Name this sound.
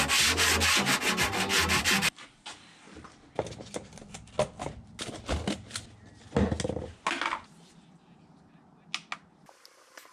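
sanding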